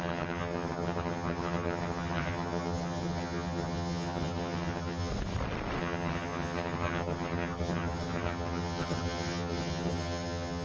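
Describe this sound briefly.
DJI Phantom quadcopter's motors and propellers buzzing loudly close to the microphone in flight.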